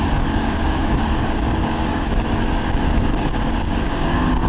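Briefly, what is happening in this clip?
Motorboat engine running steadily at towing speed, its steady hum under heavy wind buffeting on the microphone and the rush of the wake.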